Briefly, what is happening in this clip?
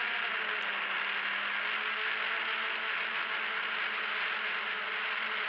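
Multicopter drone's electric motors and propellers buzzing steadily, heard close up from the drone's own camera.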